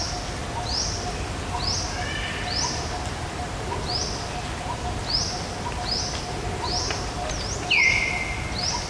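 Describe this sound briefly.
Birdsong outdoors.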